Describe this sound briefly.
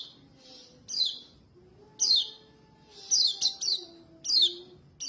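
Juvenile yellow white-eye (kecial kuning) calling for its parents.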